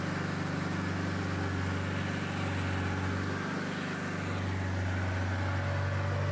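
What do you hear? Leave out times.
Small air-cooled engine of a homemade hydraulic mini crane running under load while driving its hydraulic pumps to move the machine along.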